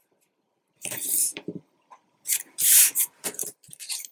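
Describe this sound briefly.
Narrow 6 mm Stix2 double-sided tape being pulled off its roll and pressed along the edge of a paper sheet.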